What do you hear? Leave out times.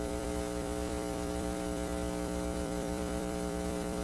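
Steady electrical hum of several fixed tones over a faint hiss, unchanging throughout, with no other sound: the background noise of a silent film's transfer.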